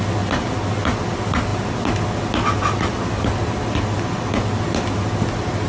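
A series of faint, sharp clicks, about two a second for roughly four and a half seconds, over a low steady hum.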